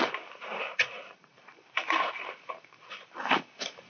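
Footsteps crunching on gravelly dirt, then scuffs, knocks and cloth rustle as a sandbag and rifle are set on a metal post barricade and a person kneels behind it. The sharpest knock comes about two seconds in.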